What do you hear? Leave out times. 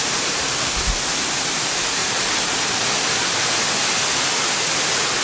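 Water cascading down the steps of a stone fountain into its pool.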